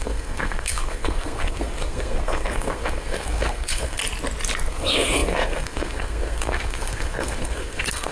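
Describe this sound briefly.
A person eating close to the microphone: biting pieces of saucy skewered food and chewing, with wet smacking and crunching.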